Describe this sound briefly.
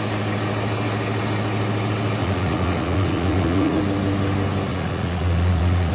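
Ford F-150's 5.4-litre three-valve Triton V8 idling steadily, its exhaust flowing freely from the tailpipe after a wad of aluminum foil stuffed into it has blown out.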